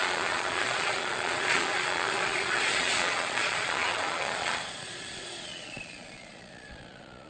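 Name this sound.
hand dryer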